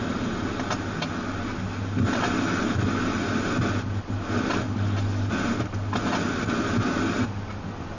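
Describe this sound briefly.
Steady electrical hum and hiss, with a faint whine band and a few soft clicks, from ultrasonic test equipment running.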